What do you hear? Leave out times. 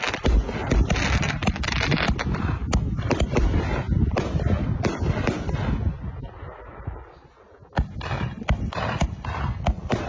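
A 520-shot fireworks cake firing shot after shot.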